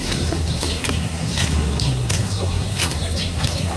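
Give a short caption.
Steady wind rumble on a phone's microphone, with scattered light clicks and taps as the person holding it walks.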